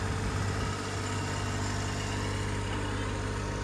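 Tractor engine running steadily as it tows a passenger wagon, a continuous low hum with no change in speed.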